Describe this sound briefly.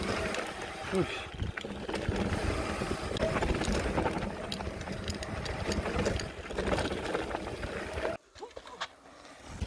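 Mountain bike descending a dirt trail, heard from a camera on the rider: steady wind rush on the microphone mixed with a constant rattle and clatter of the bike and its tyres on dirt and stones.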